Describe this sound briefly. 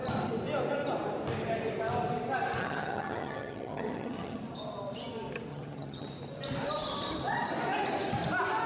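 A basketball game in a large indoor hall: the ball bouncing on the court with repeated short knocks.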